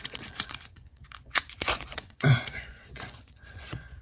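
Foil wrapper of a Pokémon TCG booster pack being torn open by hand, a quick run of sharp crinkling and tearing crackles through the first two seconds or so. A brief vocal sound comes midway.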